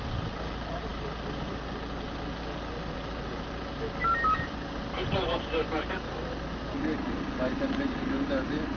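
Steady hum of an idling vehicle engine, with indistinct voices of people talking from about five seconds in. Two short high beeps sound around the middle.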